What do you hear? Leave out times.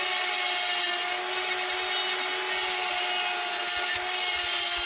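Handheld rotary tool spinning a wire brush against a steel chassis, scrubbing off rust: a steady motor whine with a scratchy rasp of bristles on metal.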